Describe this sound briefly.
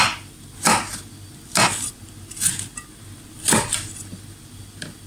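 Chef's knife slicing and chopping a red cayenne pepper on a wooden cutting board.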